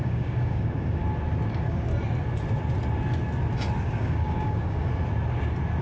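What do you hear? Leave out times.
Interior of a Class 390 Pendolino electric train running at speed through a tunnel: a loud, steady rumble of wheels and rushing air, with a faint steady high whine above it.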